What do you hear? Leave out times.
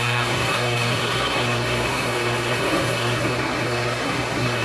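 Trane heat pump outdoor unit running in forced defrost: the compressor runs with a steady low hum while the outdoor fan stays stopped, as it should during the defrost cycle.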